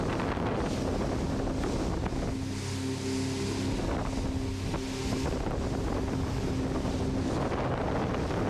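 Motorboat under way at speed: wind buffeting the microphone over the rush of water along the hull and wake. About two seconds in, the boat's engine drone comes through as a steady hum for about five seconds, then sinks back under the wind.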